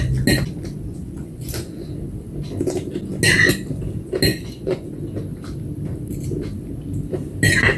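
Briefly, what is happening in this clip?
A metal fork clinking and scraping against a ceramic plate while eating salad, in scattered, irregular strokes with quiet gaps between them.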